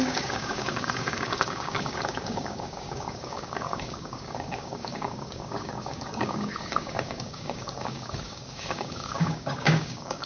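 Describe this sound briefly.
Tomato sauce with fish bubbling faintly at a simmer in a pan, a steady fine crackle.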